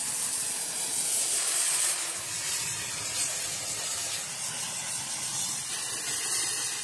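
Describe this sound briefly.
Gas torch flame hissing steadily as it singes the hair off a beef head.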